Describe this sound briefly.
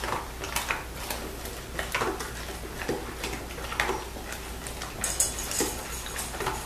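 A Cockapoo eating dry kibble from a stainless steel bowl: irregular crunching and small clinks of kibble against the metal bowl.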